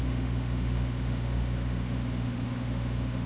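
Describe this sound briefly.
Steady low motor hum with several even, unchanging tones, and a faint high whine above it.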